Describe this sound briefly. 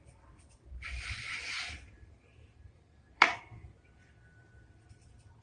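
A hand rubbing over rolled-out dough on a wooden rolling board, heard as three short bursts of rubbing noise.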